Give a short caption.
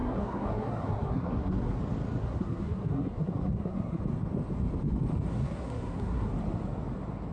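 Wind noise buffeting the microphone over a steady background of city traffic.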